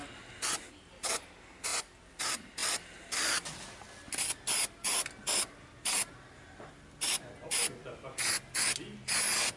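Aerosol can of 3M weld-through primer, a copper-and-zinc corrosion coating, spraying onto bare sheet steel in about twenty short hissing bursts, a few a second, with one longer spray near the end.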